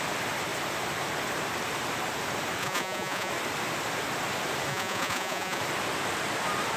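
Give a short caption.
Heavy tropical-storm rain falling steadily on trees, garden and roof, with runoff pouring off the roof's edge; a constant, even hiss with no let-up.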